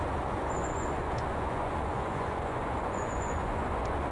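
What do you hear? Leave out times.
GBRF freight train's hopper wagons rolling away into the distance.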